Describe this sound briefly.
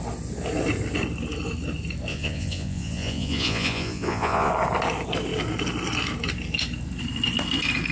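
Toy train engine pushed by hand over plastic and wooden track pieces: short clicks and knocks of the wheels and body on the track, with a couple of longer rustling rushes.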